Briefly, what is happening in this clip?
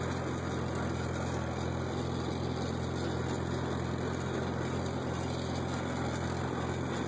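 Farmall H tractor's four-cylinder engine running steadily while the tractor drives.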